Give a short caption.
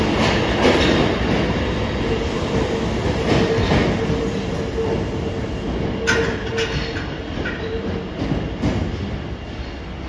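Osaka Metro 24 series subway train running away from the platform into the tunnel. Steady wheel-on-rail rumble with a held motor hum and scattered clicks of wheels over rail joints.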